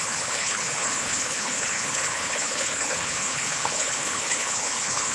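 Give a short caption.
Water running into a garden koi pond: a steady trickle and splash that never lets up.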